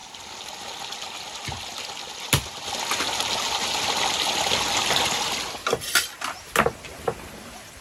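A soft rush of running water swells and fades over several seconds, followed by a handful of sharp knocks of a knife and meat on a wooden cutting board.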